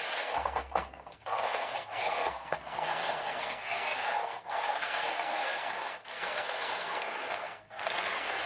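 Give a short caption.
Toy remote-control car's small electric motor and gears running as it drives over a concrete floor. It stops and starts many times, with short pauses between runs.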